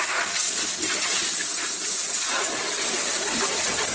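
Running water splashing into a plastic tub as gutted carp are rinsed out, a loud steady rush.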